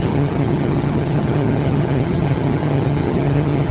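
Steady low hum with a faint even hiss, the background noise of a room; no other event stands out.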